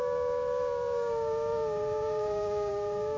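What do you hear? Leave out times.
Nazgul Evoque F6 FPV quadcopter's brushless motors and propellers whining in flight, one steady tone that wavers slowly with the throttle.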